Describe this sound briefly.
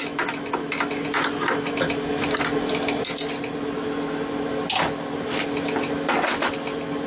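Metal tools being handled, with irregular sharp clinks and knocks.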